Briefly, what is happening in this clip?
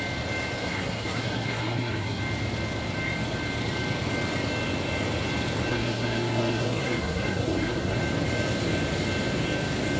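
Freight train's lead GE diesel locomotives approaching.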